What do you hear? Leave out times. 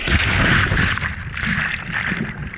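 Seawater sloshing and splashing around a surfboard-mounted action camera.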